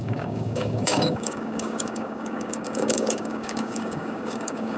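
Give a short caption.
Scattered metal clinks and taps as a replacement furnace blower motor, its mounting hardware and hand tools are handled.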